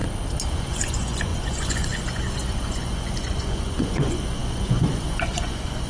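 Clear degreasing solvent poured from a plastic bottle into an empty glass jar, trickling and splashing, with a few light ticks and short knocks.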